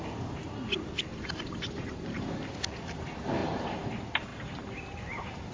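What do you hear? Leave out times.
Macaque monkeys making scattered short, sharp squeaks and chirps.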